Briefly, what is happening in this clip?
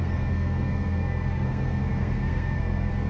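Cessna 172's piston engine and propeller heard from inside the cabin as a loud, steady drone.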